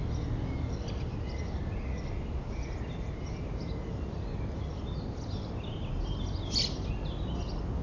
berlin, bergmannstraße: dreifaltigkeitskirchhof II - the city, the country & me: holy trinity graveyard II
cemetery ambience, birds
the city, the country & me: april 24, 2011
24 April 2011, 16:32